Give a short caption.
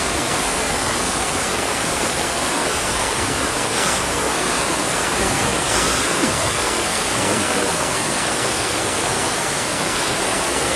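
Steady rushing of nearby flowing water, an even hiss with no pauses.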